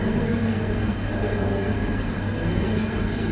Poznan, Ratajskiego Square, Pod Arkadami diner - short visit in a diner
(binaural recording, plz use headphones) A short stop in a diner called Pod Arkadami (Under the Arcades). The bar has been located there as long as I can remember but couldn't find any precise information on the web on this topic. It serves cheep, simple food and is visited by a rather unique clientele. A homeless man snorting right into his soup is not an unfamiliar sight there. It wasn't busy the day I recorded, just a few elders having their lunch. Hum of the refrigerated display case floods the room, all the cutlery rattle gets reverberated of the empty walls and concrete flooring. There are so many reflections in this room that it is impossible to talk quietly/privately. (sony d50 + luhd pm01 bins)
Poznań, Poland, 5 April 2018